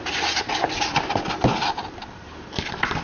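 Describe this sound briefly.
Stiff paper pages of a hardcover art book being turned and handled.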